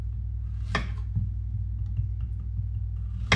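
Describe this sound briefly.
Large kitchen knife chopping through a zucchini onto a cutting board, slicing it into thick rounds: five sharp chops at uneven intervals, over a steady low hum.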